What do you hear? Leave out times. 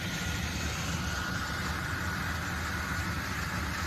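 Tractor-mounted cannon air-blast sprayer running, its double 500 mm centrifugal turbine fan driven from the tractor's PTO and blowing spray mist with a steady loud rush and a high whine that swells and fades, over the tractor engine's low drone.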